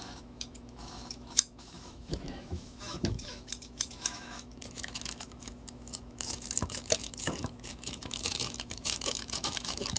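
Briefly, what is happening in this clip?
Clear plastic packaging bags crinkling and rustling as figure parts are handled, with scattered clicks and taps.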